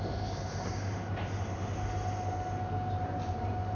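Steady low electrical hum with a thin, faint whine above it, from machinery running.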